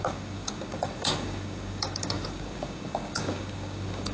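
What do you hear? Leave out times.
Typing on a computer keyboard.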